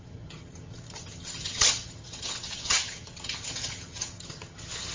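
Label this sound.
card pack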